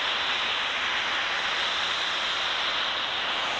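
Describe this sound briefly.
Steam locomotive's safety valves blowing off: a loud, steady hiss of escaping steam that does not let up.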